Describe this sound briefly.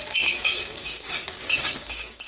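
Oil sizzling on a hot tawa as a theple fries.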